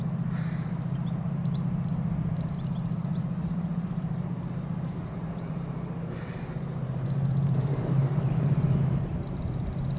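A steady low drone of a train at the station, with a crow cawing twice, small birds chirping, and the drone swelling near the end.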